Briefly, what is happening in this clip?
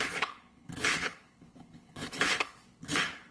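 Kitchen knife slicing a peeled cucumber into rounds on a plastic cutting board.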